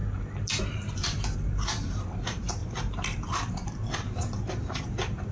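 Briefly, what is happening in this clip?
Close-up eating: chewing with frequent crisp crunches and wet mouth clicks from spicy pounded long-bean salad and raw green vegetable stems, a few crunches much sharper than the rest, over a steady low hum.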